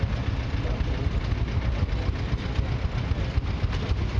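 Old tractor engine running steadily as it tows a wooden threshing machine.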